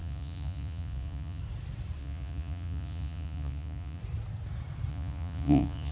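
Steady high chirring of forest insects over a low rumble. About five and a half seconds in, a single short voice sound cuts in briefly, louder than the rest.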